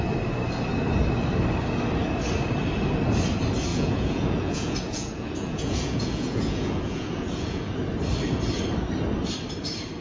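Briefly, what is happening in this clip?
New York City subway train, of the R142/R142A type, running on the track: a steady loud rumble.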